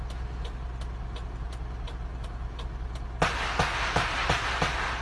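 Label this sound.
vehicle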